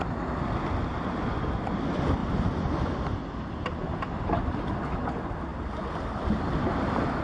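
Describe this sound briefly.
Sea surf washing against the rocky shore, with wind rumbling on the microphone and a few short clicks scattered through.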